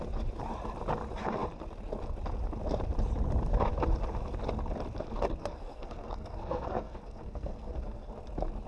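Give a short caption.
Canyon Nerve mountain bike riding over a rocky trail: tyres and frame clattering over rocks with many sharp knocks, under a constant low rumble.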